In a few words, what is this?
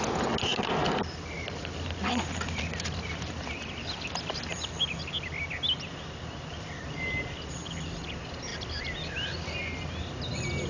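birds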